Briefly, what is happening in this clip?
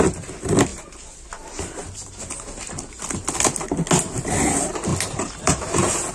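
Packing tape on a cardboard box being slit with a pen tip: scattered scraping, ripping and sharp crackling of tape and cardboard.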